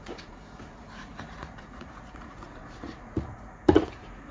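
Hands handling a deck of oracle cards: faint rustling and small clicks, then a soft knock and a sharper knock near the end.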